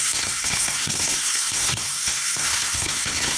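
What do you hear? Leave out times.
Electric arc welding on a small pipe: the arc crackles steadily with a dense run of small pops.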